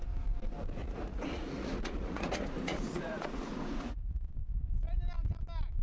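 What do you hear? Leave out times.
Strong wind buffeting the microphone as a low rumble, with knocks from handling the camera.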